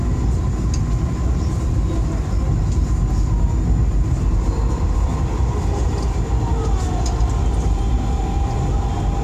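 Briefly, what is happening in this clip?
Dubai Metro train running along an elevated track, heard from inside the car.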